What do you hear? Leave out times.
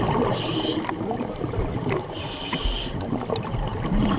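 Scuba diver's breathing through a regulator underwater.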